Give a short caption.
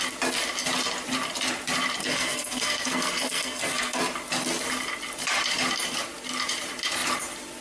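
Wooden spatula stirring and scraping chopped cashews, almonds and pistachios around a nonstick pan as they roast in ghee: irregular clicks and scrapes of nuts against the pan.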